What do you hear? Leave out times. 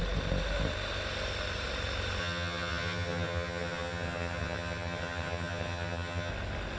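Light aircraft's engine and propeller droning steadily in flight, with a gusty low rumble of wind buffeting the microphone.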